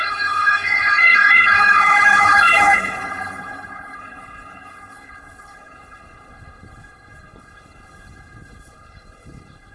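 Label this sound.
ambulance siren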